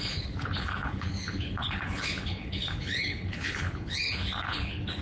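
Hands squishing and tossing a moist mix of grated carrot, soaked flattened rice and chickpeas on a plastic plate: soft, irregular patter and crackle, with a few short high squeaks around the middle.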